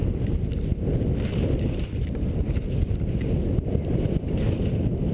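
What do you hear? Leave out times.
Wind rushing over a skier's camera microphone during a downhill run, giving a loud, steady low rumble. Over it, the skis hiss through the snow in repeated washes as the skier turns.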